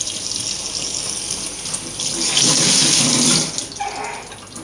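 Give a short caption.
Kitchen tap running into a stainless steel sink and over hands being rubbed together under the stream.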